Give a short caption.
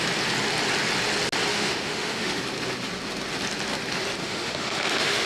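Model railway train running, heard from a camera riding on it: a steady rolling rattle of wheels on the track with a motor whir.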